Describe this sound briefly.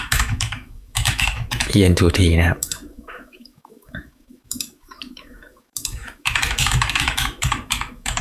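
Typing on a computer keyboard.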